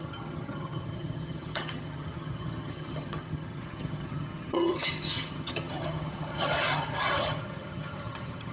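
Metal kitchenware clinking against a steel kadai on a stove: one sharp clink about four and a half seconds in, followed by a few lighter clinks.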